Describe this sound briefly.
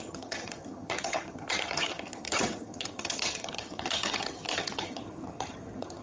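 Plastic packaging crinkling and crackling as hands handle and work open a white plastic mailer pouch and a clear plastic sleeve.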